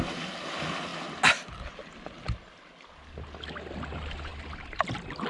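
A person plunging into the lake from a rock cliff: a loud splash, its spray hissing away over about a second. A second sharp hit comes about one and a half seconds in, then softer water sounds.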